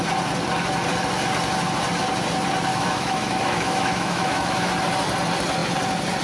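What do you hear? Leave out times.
Coconut-husk grinder (cocopeat and cocofiber machine) running steadily, driven by a small petrol engine while it shreds coconut husk into fibre.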